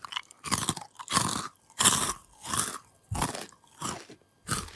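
A person chewing a mouthful of milk chocolate bar, close to a clip-on microphone: steady, regular chews about one and a half a second.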